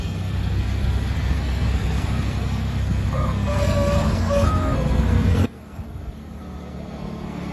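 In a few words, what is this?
rooster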